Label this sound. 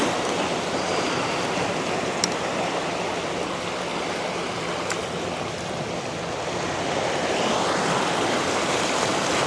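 ocean surf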